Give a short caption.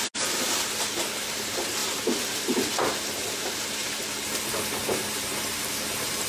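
Food sizzling steadily in a frying pan on the stove, with a few light clicks scattered through.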